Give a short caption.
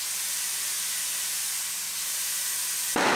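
Compressed air hissing steadily into a tire on a tire changer.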